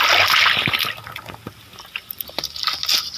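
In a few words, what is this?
water splashing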